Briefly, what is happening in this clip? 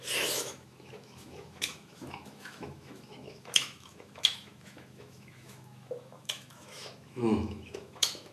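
Close-up eating sounds of rice and curry eaten by hand: wet chewing with sharp mouth clicks and lip smacks at irregular intervals.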